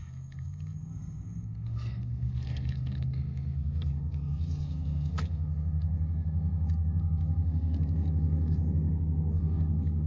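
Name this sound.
engine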